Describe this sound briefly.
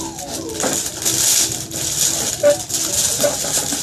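Crinkly plastic gift-wrap sheet rustling and crackling in irregular bursts as it is handled and folded around a box.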